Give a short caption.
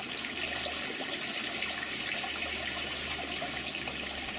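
Steady splashing and trickling of water falling from a rock water feature into a garden koi pond.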